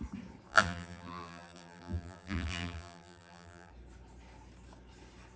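A mirrorless camera body being handled: one sharp click about a second in, with a few lighter clicks just before it and soft handling rustles a second or two later.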